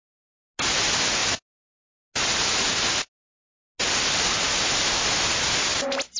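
Bursts of TV-style static hiss, three in a row with dead silence between them, the third the longest, ending in a few quick falling sweeps.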